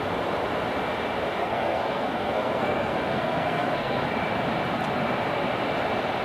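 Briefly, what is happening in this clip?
Boeing 737-800 jet engines.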